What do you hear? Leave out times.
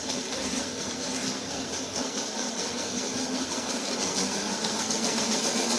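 Model Stirling-engine helicopter running: the small hot-air engine and its spinning rotor make a fast, even mechanical clatter that grows gradually louder.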